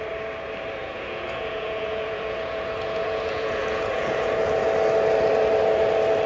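O-scale model train running on its track: a steady two-note motor whine over the rolling noise of wheels on rail, growing louder about four and a half seconds in as the train comes close, then easing off.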